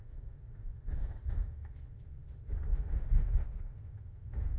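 Low rumble of a van driving on city streets, heard from inside the cab, swelling louder a few times.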